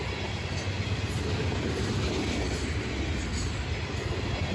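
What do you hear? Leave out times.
Freight train cars rolling past, loaded rock and covered hopper cars: a steady rumble of steel wheels on rail with irregular sharp clicks.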